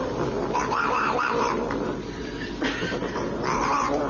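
Grey tabby cat meowing in short calls: a quick run of them about half a second in and another near the end.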